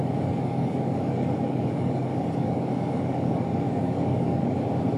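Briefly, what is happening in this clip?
Bus engine and road noise while the bus is driving: a steady low drone that keeps on without breaks.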